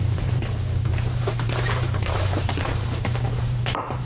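Footsteps walking through a small room over a steady low hum, with a single sharp click near the end.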